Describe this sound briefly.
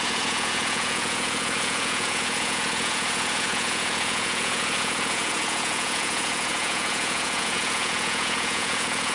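An engine running steadily.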